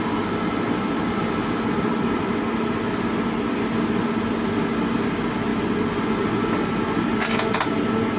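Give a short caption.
Steady mechanical hum with a thin high whine, heard inside a tower crane's operator cab.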